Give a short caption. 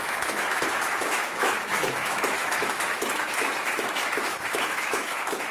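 Audience applauding.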